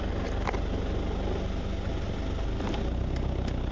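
An off-road 4x4's engine running steadily with a deep hum while driving slowly over a rough dirt track, with a few short knocks and rattles from the bodywork and load.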